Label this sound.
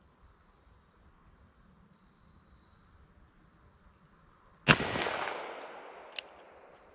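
revolver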